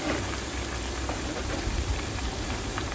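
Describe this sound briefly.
Eggs sizzling in oil in a nonstick frying pan, a steady crackling hiss, with a few light clicks from a metal spatula in the pan.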